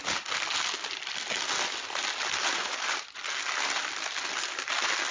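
Parchment paper crinkling and rustling as it is folded over and rolled around a soft log of fudge paste, with a short break about three seconds in.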